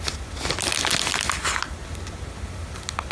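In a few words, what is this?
plastic bag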